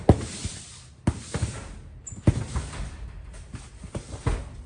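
Rummaging through cardboard boxes of clothing: rustling fabric and cardboard, broken by a string of sharp knocks and thumps as boxes and flaps are handled.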